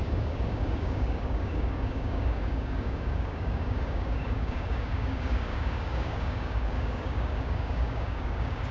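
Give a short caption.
Freight train rolling by: a steady low rumble of wheels on rail that slowly fades.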